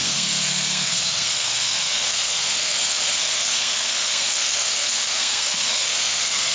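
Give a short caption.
Squash pieces frying in hot oil in a non-stick pan: a loud, steady sizzle, with a wooden spatula scraping and tapping the pan as it stirs.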